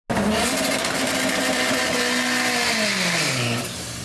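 Honda CR-X del Sol drag car doing a burnout: the engine is held at high revs while the tyres spin and squeal. Near the end the revs fall away as the driver lets off.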